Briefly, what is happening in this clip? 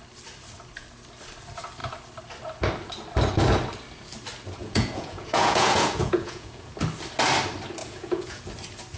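Handling knocks and clacks of plastic and metal as a new dishwasher circulation motor-and-pump assembly is worked into its mount by hand. The knocks are scattered.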